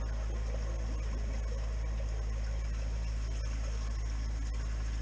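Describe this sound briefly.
Drain jetting unit's engine running steadily, a constant low hum, while its high-pressure hose works inside the drain to clear the blockage.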